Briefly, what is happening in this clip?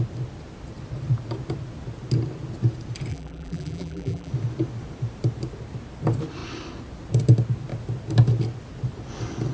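Small clicks, taps and light rubbing from handling thin laser-cut plywood model parts.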